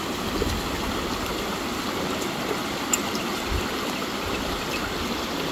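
Small rocky mountain creek flowing over stones and through shallow pools, a steady babble of running water.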